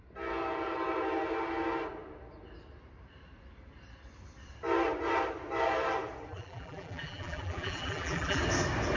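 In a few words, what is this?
train horn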